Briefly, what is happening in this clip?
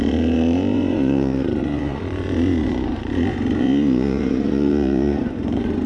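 Enduro motorcycle engine under hard throttle on a rocky hill climb.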